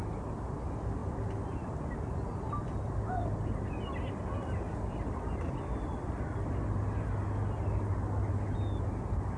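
Scattered short bird calls over a steady low rumble that grows a little louder in the second half.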